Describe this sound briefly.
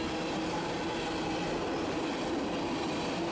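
Empty CSX coal hopper cars rolling past at close range: a steady, loud clatter of steel wheels on rail, with faint thin squealing tones running through it.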